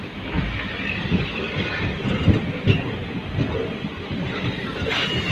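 Train coach running along the track, heard from an open doorway: wheels rumbling and knocking irregularly over the rails, with a faint high squeal near the end.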